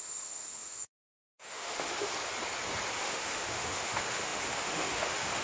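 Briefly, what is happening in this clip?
Shallow creek water rushing steadily over a low weir.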